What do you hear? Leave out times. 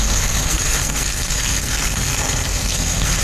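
Chicken and meat pieces sizzling steadily in a covered double-sided grill pan on a gas burner, browned and nearly done.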